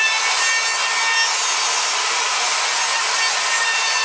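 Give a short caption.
Ryobi wood router running with a steady high-pitched whine as a Roman ogee bit cuts a decorative profile along the edge of a plywood door. The pitch wavers slightly as the bit is fed along the edge.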